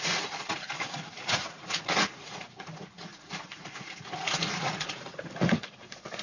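Paper wrapping over a cardboard shipping box being torn and crinkled by hand, in several bursts.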